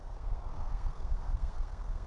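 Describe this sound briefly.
Wind rumbling on an outdoor nest-camera microphone.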